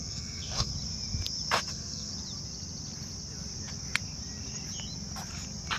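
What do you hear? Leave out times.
Insects buzzing in a steady high-pitched drone, over a low rumble, with a few short chirps and clicks scattered through.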